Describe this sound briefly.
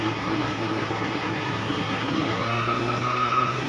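Tractor diesel engine running steadily while driving on the road, heard from the driver's seat.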